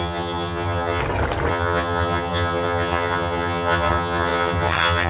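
A pot of tomato and cocoyam porridge boiling on the stove, with a steady bubbling. A couple of short knocks come about four and a half seconds in.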